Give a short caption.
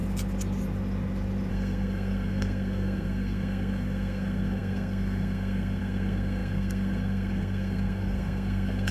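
Steady low mechanical hum.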